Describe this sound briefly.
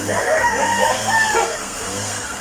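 Rooster crowing.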